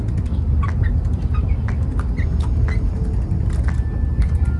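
Backyard hens pecking at scattered seed treats on dirt: many light taps, with short high chirps and peeps among them over a low steady rumble.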